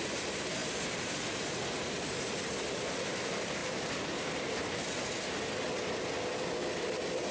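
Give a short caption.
Freight train cars, mostly boxcars, rolling past close by: a steady, loud rumble of steel wheels on the rails that holds unbroken throughout.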